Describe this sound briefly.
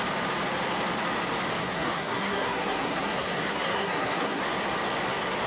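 Ferry engine room with a GE 7FDM12 diesel main engine running: a loud steady mechanical din with a held high whine.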